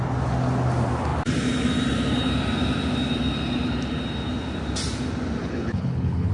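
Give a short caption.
City street traffic.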